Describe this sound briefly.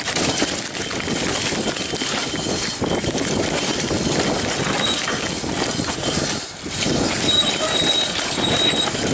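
Mountain bike descending a rough dirt and rock trail: tyres crunching over stones and roots while the frame and chain rattle with continual clatter.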